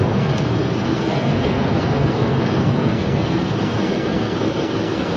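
CW62100Q heavy-duty horizontal lathe running with a large workpiece spinning in its chuck: a loud, steady machine noise with a faint steady hum.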